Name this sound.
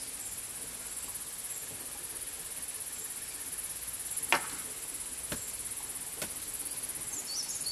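digging tool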